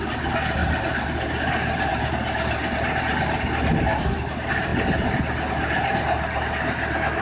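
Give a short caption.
2003 Erin TD125T (Fintec 540) tracked mobile screener running: its Deutz diesel engine, vibrating screen box and conveyors make a steady mechanical drone with a constant low hum.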